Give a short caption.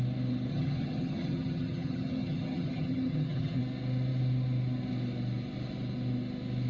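Husqvarna ride-on lawn tractor's engine running steadily under load as it mows, with its deck blades cutting grass and blowing clippings out of the side chute.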